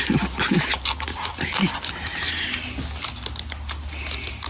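Thin printed cereal-box card bent by hand along an unscored fold, giving faint scattered clicks and crackles as the glossy surface cracks along the crease.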